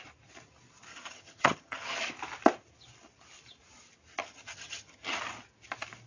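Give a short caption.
Dry sand sifted and poured through the fingers into a plastic tub, with hands pressing and rubbing the sand.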